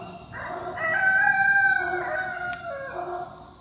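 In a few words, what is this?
rooster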